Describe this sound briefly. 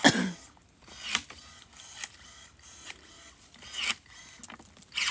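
A hand tool cutting and scraping at the roots and soil around a sparrow plum stump being dug up: about six short, uneven strokes, the first the loudest.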